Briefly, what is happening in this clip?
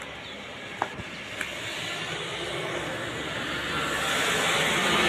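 A road vehicle passing on the adjacent road.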